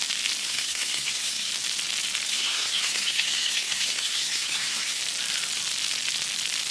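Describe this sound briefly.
Steady hiss of splashing, running water.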